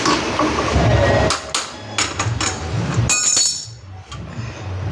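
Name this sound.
hand tools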